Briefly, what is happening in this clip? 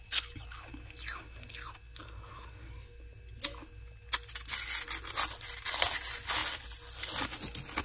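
Close-up crunching of dense freezer frost, grown with a humidifier: scattered sharp crunches.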